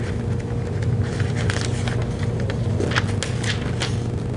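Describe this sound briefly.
Crackling, scraping paper sounds of Bible pages being turned to find a passage, as a run of irregular short crackles and clicks.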